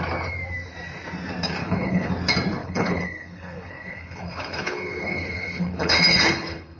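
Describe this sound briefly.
Komatsu hydraulic excavators working a pile of cut stone blocks: repeated sharp clacks and clatters of stone knocking on stone and on the steel bucket, at irregular intervals, over the steady hum of the diesel engines and a thin whine that rises and falls.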